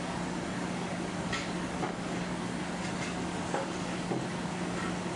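Steady droning hum of kitchen machinery, holding one constant low tone, with a few faint light clicks of metal tongs against a plate.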